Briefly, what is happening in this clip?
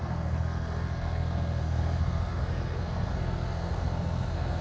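Ditch Witch RT40 ride-on trencher's diesel engine running steadily with a deep, even drone.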